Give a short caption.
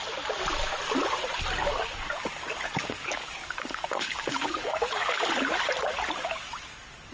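Sea ice, sludge and pancake ice, lapping at the shore.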